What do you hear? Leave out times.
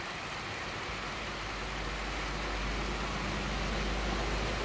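A steady hiss of rain, with a car engine idling.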